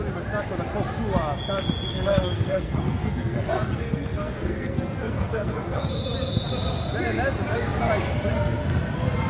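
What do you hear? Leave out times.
A basketball dribbled on a hardwood gym floor, with sneakers squeaking, over a steady hubbub of players' and spectators' voices.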